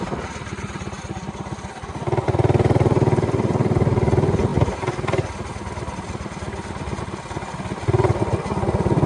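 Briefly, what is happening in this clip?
Minibike's Predator 224 single-cylinder engine running while riding, the revs and loudness rising and falling.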